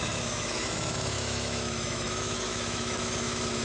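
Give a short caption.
Reciprocating saw running steadily, its blade cutting into plywood sheathing.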